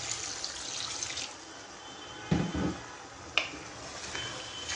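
Water being poured from a glass into a pot of browned chicken, potatoes and masala; the pour stops about one and a half seconds in. A short low thud follows about two and a half seconds in.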